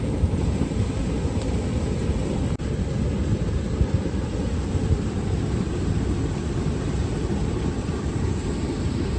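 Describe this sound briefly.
Steady rushing roar of canal water pouring over a concrete drop in white foam, loud and even.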